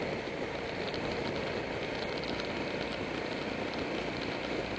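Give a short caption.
Steady wind rush and road noise on a motorcycle-mounted camera at road speed, with the motorcycle's engine running underneath.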